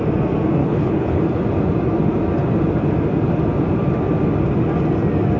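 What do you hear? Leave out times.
Boeing 747-400 cabin noise on final approach with the flaps extended, heard inside the cabin at a window seat behind the wing. A steady, loud roar of engines and airflow, with faint thin whining tones above it.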